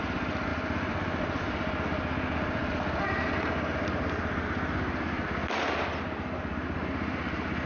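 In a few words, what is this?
baseball glove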